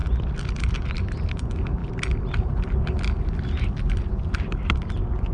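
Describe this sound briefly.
Cats crunching dry kibble from a metal dish: a quick, irregular run of crisp crunches and clicks, over a low steady background rumble.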